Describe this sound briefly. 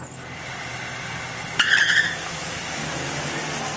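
Two four-cylinder compact cars, an R18-engined Honda Civic and a Dodge Neon, running at the drag-strip start line with the sound building up as they rev.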